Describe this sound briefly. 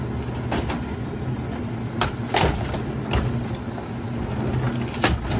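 Rear-loader garbage truck's engine idling steadily while plastic trash carts are rolled over gravel and knock against the truck's hopper, with repeated sharp clatters.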